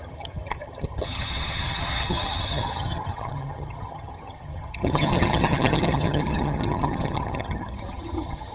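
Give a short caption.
Scuba diver breathing underwater through a demand regulator, in a slow regular cycle.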